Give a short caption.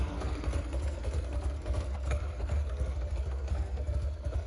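Buell X1 Lightning's 1203 cc air-cooled V-twin idling, a steady low throbbing pulse.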